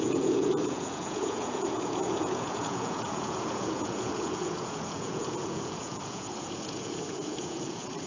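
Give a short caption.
Steady outdoor ambience.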